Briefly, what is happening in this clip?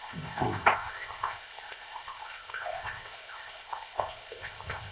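Pan of poi saag and potatoes sizzling softly, with a few light clicks and knocks.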